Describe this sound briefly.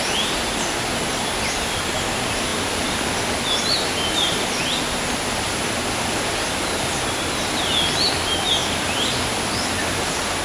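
Natural outdoor ambience.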